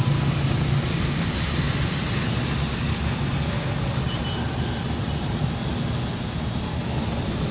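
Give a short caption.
Rain and tyres on a wet road with a low car engine hum, heard from inside the car.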